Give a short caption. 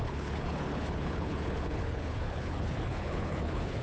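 Go-kart engine running hard over a steady low rumble.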